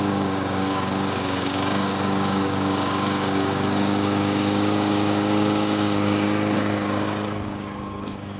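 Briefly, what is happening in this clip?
Electric Sky 40 RC model airplane's motor and propeller buzzing steadily as it flies its landing approach.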